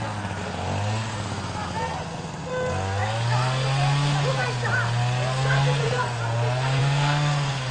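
A small engine running steadily over street noise, its pitch rising about three seconds in and then wavering slowly up and down.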